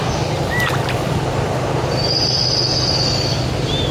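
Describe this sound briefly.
Birds chirp now and then over a steady low hum.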